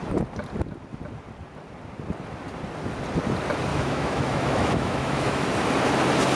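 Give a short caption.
Strong gusting wind and driving rain from a tornado-producing storm, buffeting the microphone.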